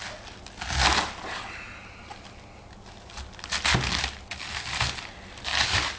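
A knife cutting through a raw head of cabbage on a cutting board: four or five crisp, crunching cuts, unevenly spaced.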